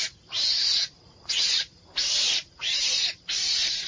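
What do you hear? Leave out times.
Recorded mongoose calls, the Hawaiian (small Indian) mongoose call used to lure mongooses to a trap.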